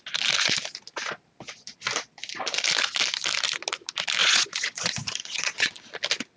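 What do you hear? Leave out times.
Wrapping and plastic crinkling and tearing in irregular bursts as football trading card packs are opened and the cards handled.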